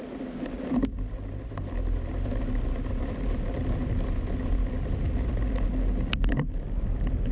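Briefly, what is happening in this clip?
Vehicle driving on wet city streets, with steady engine and tyre noise and wind rumbling on the microphone.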